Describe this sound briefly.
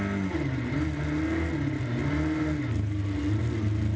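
A 1300cc stock car's engine heard from inside the car during a race, revving hard and loud, its pitch falling as the driver lifts off for each corner and climbing again on the straights, several times over.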